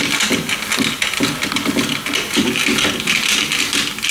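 Rapid, irregular clicking and scraping of a small screwdriver turning out T8 Torx screws from a car's rear-view mirror mount.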